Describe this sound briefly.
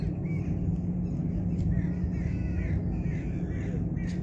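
A steady low hum of outdoor background noise.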